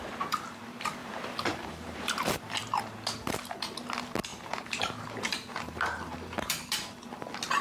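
Close-miked eating: chewing, with frequent sharp clicks of metal chopsticks and a spoon against steel bowls and a stone pot.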